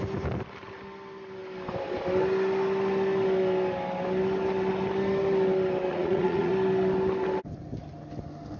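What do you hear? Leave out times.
Sea-Doo jet boat's engine running at speed, a steady drone with wind buffeting the microphone and spray from the wake.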